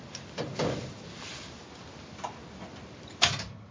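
Scattered light metallic clicks and taps from tools working on the truck's battery cable connections, with one sharper click about three and a half seconds in; the engine is not running.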